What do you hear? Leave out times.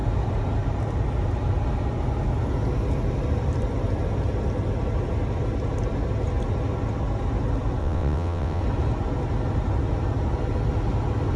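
Volvo semi truck cruising on the highway, heard inside the cab: a steady, loud low rumble of engine and road.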